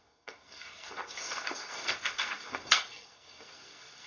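A sheet of paper and pencils being handled and set down on a blanket: a couple of seconds of rustling and scraping with small clicks, the sharpest click about three seconds in, then quieter.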